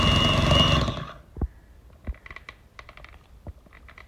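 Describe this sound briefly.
Electric mixer running, its beaters whipping a thick, creamy mixture: a steady motor whine that starts and stops abruptly several times.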